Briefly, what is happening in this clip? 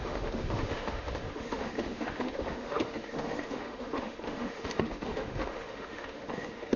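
Mountain bike rolling over a rocky trail.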